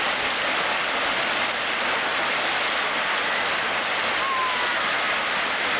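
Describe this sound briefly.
Water fountain jet spraying.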